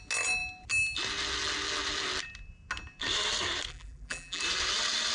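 Two metal clinks of flywheel bolts being handled, then a cordless power tool whirring in three short runs, about a second each, as the flywheel bolts are run in.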